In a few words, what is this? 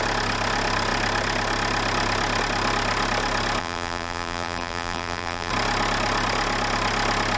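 diesel engine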